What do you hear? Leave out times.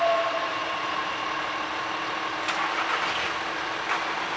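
Regional electric multiple unit running through a level crossing and moving away.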